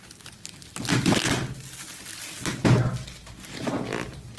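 Black plastic courier mailer being cut open with a utility knife and pulled apart: plastic rustling and tearing in a few loud bursts, about a second in and again near three seconds, with a sharp click between them.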